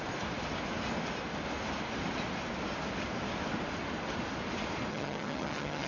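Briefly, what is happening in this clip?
Freight train of tank cars rolling past: a steady rumble and clatter of the wagons' wheels on the rails.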